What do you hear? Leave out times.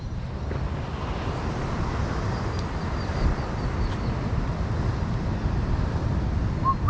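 A person whistling two short phrases of a tune.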